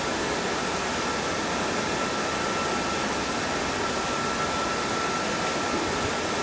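Steady fan noise, an even whoosh with a thin, steady high-pitched whine running through it.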